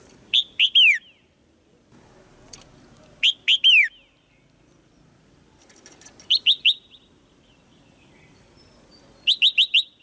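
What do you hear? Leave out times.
Female red-whiskered bulbul giving sharp 'jiek' calls.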